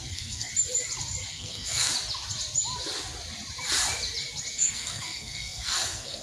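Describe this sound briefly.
Birds chirping and calling in the trees, many short high calls.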